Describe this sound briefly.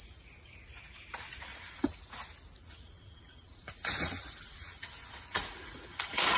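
Steady high-pitched drone of an insect chorus, with scattered faint taps and knocks of a stick against branches.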